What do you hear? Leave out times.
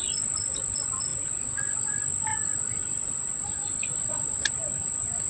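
Steady high-pitched insect drone, like crickets or cicadas.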